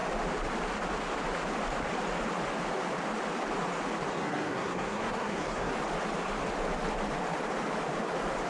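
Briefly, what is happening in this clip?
Small river running over rocks, a steady rushing hiss.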